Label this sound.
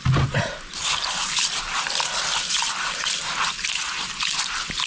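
rooster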